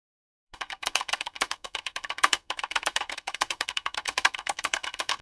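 Rapid typing on a computer keyboard: a dense run of key clicks that starts about a second in and stops abruptly shortly before the end.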